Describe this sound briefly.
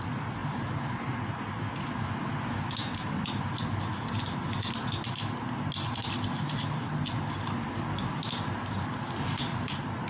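Plastic Lego bricks clicking and tapping as they are handled, pressed together and set down on a hard tabletop.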